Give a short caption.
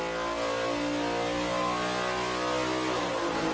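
Hennessy Venom F5's 6.6-litre twin-turbo V8 engine held at high revs.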